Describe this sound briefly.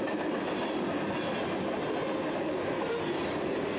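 Mixed freight train's cars rolling past: a steady, loud rumble and clatter of steel wheels on the rails.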